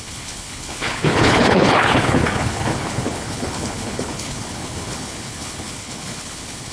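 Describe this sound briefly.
Thunderstorm.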